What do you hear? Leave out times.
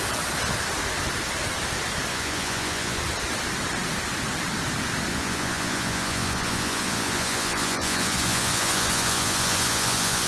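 Steady rush of water pouring over the Manavgat Waterfall, a wide, low falls where the Manavgat River drops 3–4 m over a ledge.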